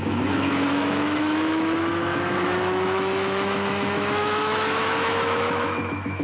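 Sports car engine accelerating in one long pull, its note rising steadily in pitch for about five seconds and then fading near the end.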